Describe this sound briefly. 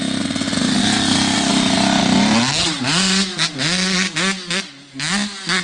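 Small youth dirt bike engine revving up and down as it is ridden over grass.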